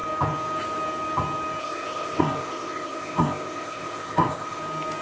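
Stepper motors of a desktop four-axis CNC router whining with a steady tone as the spindle carriage travels along its axis, with a short knock about once a second.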